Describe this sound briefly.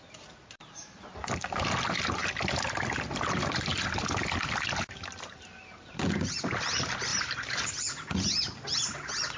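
A vegetable peeler scrapes strips off small cucumbers in short clicking strokes.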